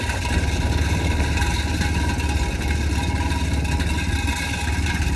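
Steady engine running and wind-rushing noise from the vehicle following close behind a racing bullock cart, with a short, high held shout right at the start.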